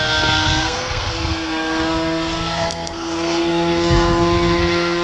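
Radio-controlled aerobatic model airplane flying overhead: its motor and propeller give a steady drone whose pitch shifts slightly a few times as it manoeuvres.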